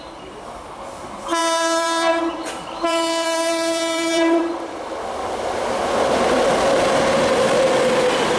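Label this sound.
train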